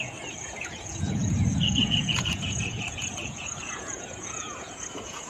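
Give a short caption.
Potato slices deep-frying in hot oil in a pan over a wood fire: a soft steady sizzle with faint crackles. A steady high insect trill runs behind it.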